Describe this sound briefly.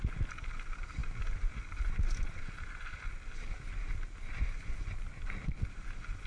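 Mountain bike riding fast down a dirt singletrack: a steady rush of tyres on dirt with repeated thumps and rattles as the bike jolts over bumps.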